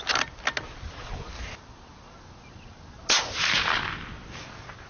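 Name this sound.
rifle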